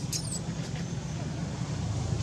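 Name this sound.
traffic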